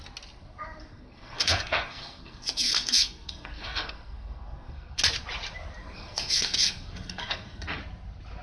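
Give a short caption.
Spring-loaded desoldering pump (solder sucker) being fired again and again while the flyback transformer's pins are desoldered from a CRT TV board.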